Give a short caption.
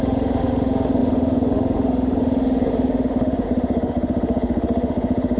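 Suzuki DR-Z400S single-cylinder four-stroke engine heard from a bike-mounted camera.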